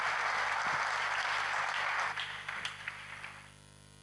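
Audience applauding, a dense patter of clapping that dies away near the end.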